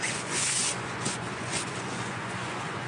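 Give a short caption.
Water from a high-volume garden hose pouring into a flooded hole, the muddy water churning and foaming with hydrogen peroxide.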